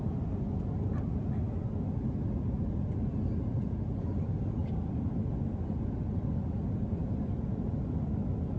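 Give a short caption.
Airliner cabin noise: a steady low rumble of engines and rushing air, with a few faint clicks.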